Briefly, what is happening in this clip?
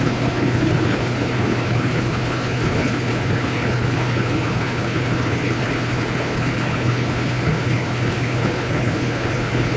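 Steady low hum with an even hiss over it, unchanging throughout: constant room noise.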